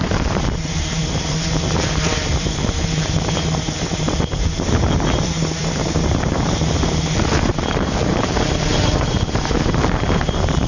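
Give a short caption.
Multirotor drone's propellers and motors running steadily, picked up by the drone's own camera microphone: a constant high whine over a rushing noise, with a low hum.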